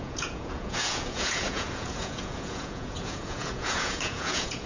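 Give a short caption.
Close-miked mouth sounds of a person eating boiled crawfish: chewing with scattered wet lip smacks and sharp clicks.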